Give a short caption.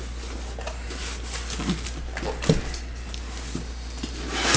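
A cardboard shipping case of trading-card boxes being handled and turned on a tabletop: a handful of separate knocks and scuffs.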